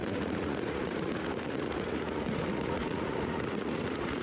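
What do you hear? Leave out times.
Fireworks display going off in a dense, unbroken barrage of bangs and crackles, loud and even in level.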